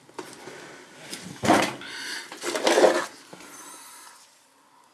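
Handling noises at a toilet: a few light knocks, then two louder rustling scrapes about two and three seconds in.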